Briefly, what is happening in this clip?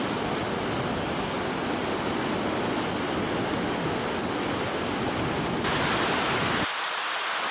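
Steady, loud rush of whitewater rapids on a big mountain river.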